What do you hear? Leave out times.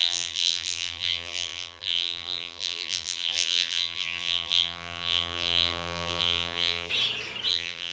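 A flock of budgerigars chattering and warbling continuously, many birds at once.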